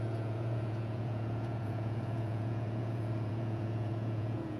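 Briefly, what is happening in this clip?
Caterpillar 140H motor grader's diesel engine running, heard from inside the cab.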